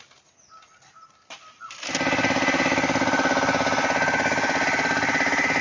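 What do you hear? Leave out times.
Newspaper rustling and tearing as sheets are torn and pressed on.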